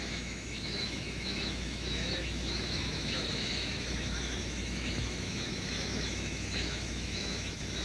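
Steady outdoor background noise: a constant low rumble under an even hiss, with faint voices.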